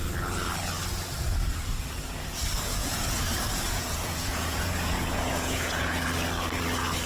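Steady low motor hum, with a single sharp click near the end.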